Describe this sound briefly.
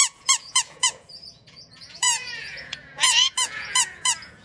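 Indian ringneck (rose-ringed) parakeet calling in short, sharp bursts: single calls early on.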